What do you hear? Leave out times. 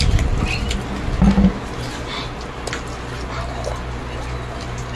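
Small children eating by hand: soft chewing and mouth sounds with scattered small clicks of dishes and a spoon, over a steady low hum.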